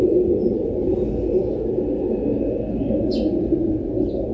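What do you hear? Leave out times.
Small birds chirping in short, high, scattered calls throughout.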